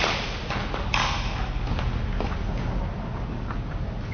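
Roller hockey play on a plastic tile floor: two short clattering hits of stick and puck, one right at the start and one about a second in, then lighter clicks. A brief high squeak comes near the end, over a steady low hum.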